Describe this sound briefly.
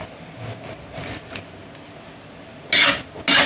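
Long-handled metal spoon scraping against a metal wok as chicken pieces are stirred in a thick curry sauce, in about seven separate strokes.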